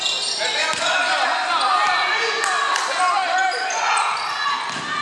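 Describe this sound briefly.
Sounds of a basketball game echoing in a large gym: a ball dribbling on the hardwood court, shoes on the floor and players' voices calling out.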